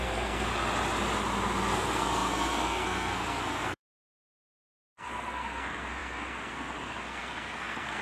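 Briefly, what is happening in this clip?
Intercity coaches and other traffic passing on a highway: engine and tyre noise swells and fades with each pass.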